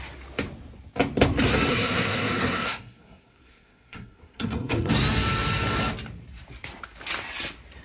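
Cordless drill backing the sheet-metal screws out of an air handler's access panel: two runs of the motor, each about a second and a half with a steady whine, the first about one and a half seconds in and the second about four and a half seconds in, with small clicks of metal and handling between and after.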